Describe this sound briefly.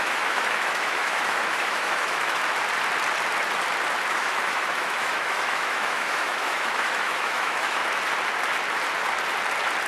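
Concert audience applauding.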